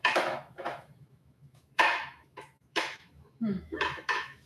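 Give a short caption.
Hard objects clattering and knocking as they are handled and set down during tidying: a quick, uneven string of about a dozen sharp clanks, in loose groups.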